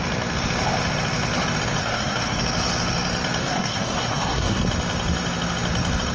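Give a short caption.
Diesel engine of a hi-rail maintenance truck running at low speed.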